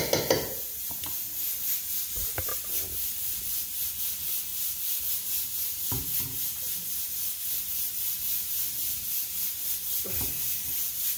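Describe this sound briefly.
A utensil tossing a lettuce and tomato salad with creamy dressing in a stainless steel bowl.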